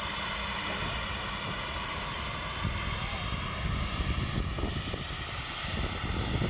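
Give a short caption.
Union Pacific Big Boy No. 4014, a 4-8-8-4 steam locomotive, rolling slowly past with its train: a steady low rumble with a few light knocks.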